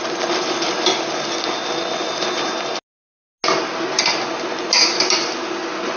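Kitchen clatter: about half a dozen sharp knocks and clicks of utensils and dishes over a steady background. The sound cuts out completely for about half a second around three seconds in.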